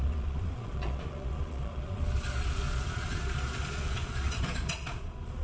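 Kitchen noise: a steady low rumble, with a hiss starting about one and a half seconds in and lasting about three seconds, and a few light knocks around four and a half seconds in.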